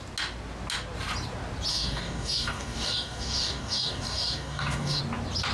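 One-handed bar clamp's trigger clicking four times as it is ratcheted tight on a pine board, then a bird chirping repeatedly, about two chirps a second.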